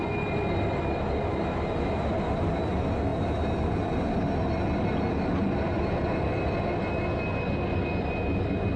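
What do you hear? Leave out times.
WDG-4D and WDG-4 diesel-electric locomotives.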